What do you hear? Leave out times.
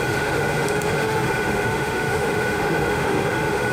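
Large stainless stockpot of water at a rolling boil.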